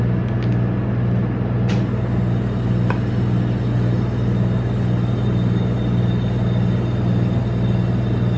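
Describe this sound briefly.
Steady low hum of a rolled-ice-cream machine's refrigerated cold plate running.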